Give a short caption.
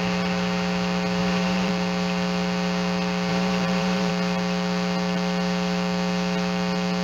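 Steady, faint electrical hum with a row of even overtones.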